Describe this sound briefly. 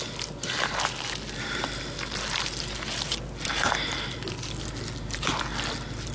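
A utensil stirring thick, mayonnaise-dressed chicken salad in a glass bowl: soft squishing of the mixture with occasional sharp clinks against the glass.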